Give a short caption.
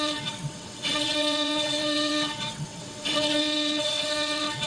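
CNC router spindle running at a steady high pitch while the bit cuts square holes in a wooden board.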